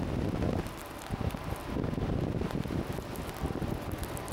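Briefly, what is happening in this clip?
Wind buffeting the microphone.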